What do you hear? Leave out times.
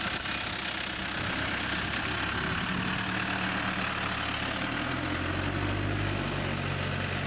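Case 580 Super M Series II backhoe's four-cylinder turbo diesel engine running.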